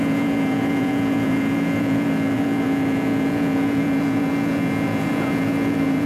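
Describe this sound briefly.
Boeing 747-400's General Electric CF6-80C2 turbofan engines running at climb thrust, heard inside the cabin beside the wing.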